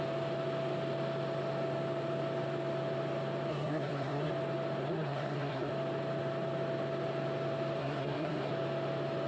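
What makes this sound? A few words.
engine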